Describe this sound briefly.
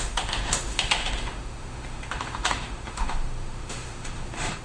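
Computer keyboard typing: quiet, irregular runs of keystrokes with short pauses between them.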